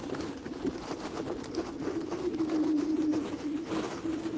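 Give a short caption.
Electric off-road scooter's motor humming steadily at full power while it strains up a very steep slope, with scattered crackling from the tyres on the forest floor.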